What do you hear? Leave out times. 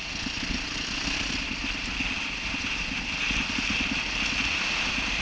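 Enduro dirt bike engine running steadily while riding over a rough dirt and gravel track, heard from an onboard camera, with scattered knocks from bumps.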